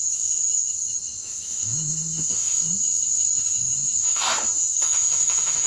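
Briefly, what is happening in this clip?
Steady high-pitched chorus of crickets, with a faint fast pulsing trill beneath it. Scattered sharp clinks and knocks of plates and utensils as food is dished out.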